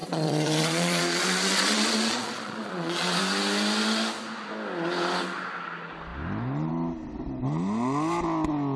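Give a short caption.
A 345 whp Mitsubishi Lancer Evolution IX's turbocharged four-cylinder being revved again and again, each rev rising and falling in pitch, with short crackles between some revs.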